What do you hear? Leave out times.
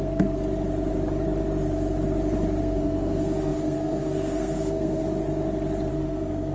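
A boat's motor running at a steady speed, a constant drone over a low rumble.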